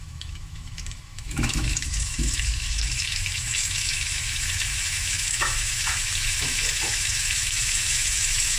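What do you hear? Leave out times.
Boerewors pieces frying in hot oil and garlic-and-herb butter in a pan.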